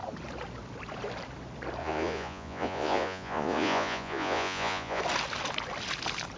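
Footsteps wading through shallow lake water, a splash with each stride, getting louder about one and a half seconds in.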